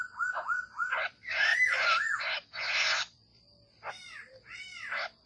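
A flock of poksay laughingthrushes calling: a quick run of about five downslurred whistles, then loud harsh chattering bursts, then a few arched rising-and-falling notes, over a faint steady high whine.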